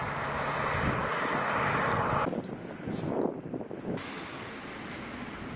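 A car passing on a road, a steady rush of tyre and engine noise that cuts off abruptly about two and a half seconds in. A quieter, steady background follows.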